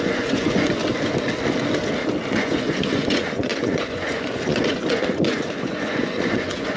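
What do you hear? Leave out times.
Beta 300 RR two-stroke enduro bike running over rough ground, with continual knocks and clatters from the bike and terrain.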